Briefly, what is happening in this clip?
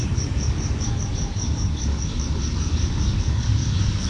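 Insects trilling steadily in a fast, even pulse.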